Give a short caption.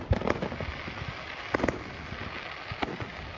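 Fireworks display: aerial shells bursting one after another, many sharp bangs, some in quick clusters, over a continuous noisy crackle.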